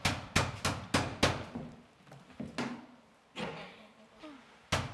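Rapid knocking on a wooden door, about three to four knocks a second, stopping about one and a half seconds in. A few more single knocks follow, two of them near the end.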